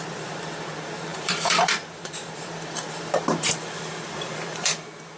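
A few short, light metallic clicks and knocks, about a second or two apart, as a lid is fitted onto the stainless-steel jar of an electric mixer-grinder; the motor is not running.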